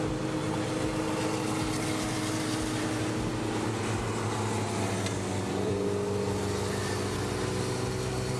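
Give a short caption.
Motorcycle engines drone steadily as they cruise alongside a car at highway speed, over road and wind rush through the open window, their pitch drifting slowly with speed.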